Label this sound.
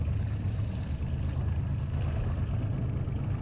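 boat engine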